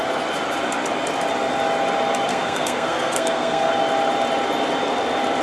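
O gauge model freight train rolling along the track: a steady rumble and clatter of metal wheels on the rails, with a steady whine over it. It grows a little louder about one and a half seconds in as the cars pass close.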